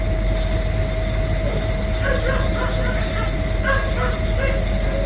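Steady mechanical hum with one held tone, and from about one and a half seconds in, two short runs of faint high yips from an animal.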